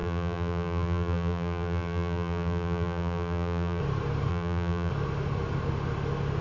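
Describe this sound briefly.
Steady engine and drivetrain hum heard from inside an Alexander Dennis Enviro400 double-decker bus, a low drone that holds even throughout.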